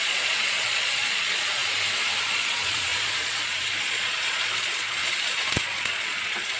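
Water poured into a hot oiled pan of frying moong dal, hissing and sizzling steadily as it hits the hot pan and turns to steam. A single light click about five and a half seconds in.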